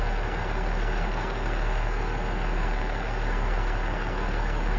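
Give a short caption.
Cummins DMF14HZ six-cylinder diesel engine of a KiHa 47 railcar idling steadily.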